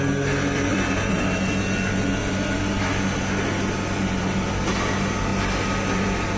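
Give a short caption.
Vacuum pump of an ATS Elgi car AC recovery and charging machine running with a steady hum, pulling a vacuum on the car's air-conditioning system to draw out air and moisture before the refrigerant charge.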